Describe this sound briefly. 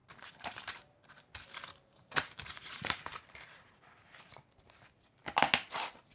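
A paper insert booklet rustling and a plastic DVD case being handled as the booklet is folded and pushed back into it, in short crinkles and clicks.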